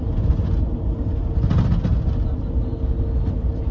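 Steady low rumble of engine and road noise inside a moving minibus, with a faint steady whine running under it.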